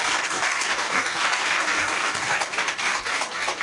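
A small group of people applauding, many hands clapping at once.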